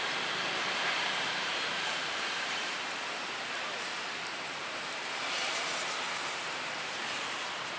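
Steady street traffic noise: a continuous hum of passing motorbikes and cars, swelling slightly about two-thirds of the way through.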